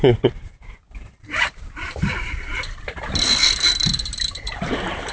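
Spinning fishing reel working against a hooked fish, with a mechanical whirr from the reel for about a second past the middle.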